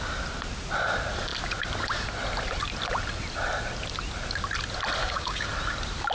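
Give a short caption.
Shallow river water sloshing and splashing lightly around hands holding a caught asp in the water while it is revived for release.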